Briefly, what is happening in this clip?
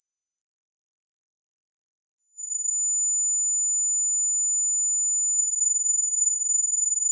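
Hearing-test sine tones.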